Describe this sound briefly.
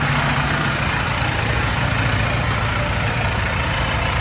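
BMW E90 320i's four-cylinder engine idling steadily, a low even hum.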